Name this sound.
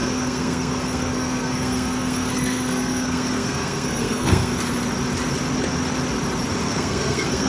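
garbage truck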